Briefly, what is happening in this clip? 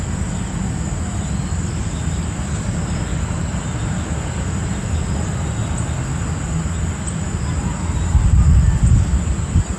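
Evening outdoor ambience.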